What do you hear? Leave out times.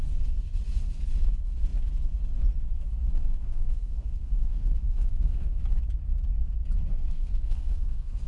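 Car engine running while driving on a dirt track, over a heavy steady rumble of road and wind noise.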